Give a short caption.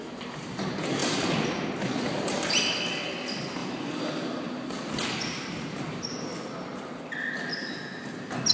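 Floorball play in an echoing sports hall: repeated short, high squeaks of sneakers on the gym floor, with sharp clacks of sticks hitting the plastic ball and occasional shouts from players.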